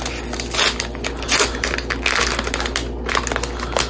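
Foil wrapper of a Pokémon TCG booster pack crinkling and tearing as it is pulled open by hand, in irregular crackly strokes.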